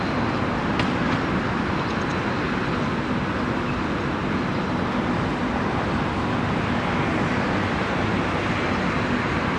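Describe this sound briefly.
Steady rumble of distant city road traffic, even and unbroken, with a few faint short tones over it.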